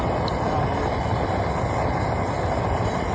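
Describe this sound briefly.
Gas burner firing a homemade bucket melting furnace: a steady rushing flame noise.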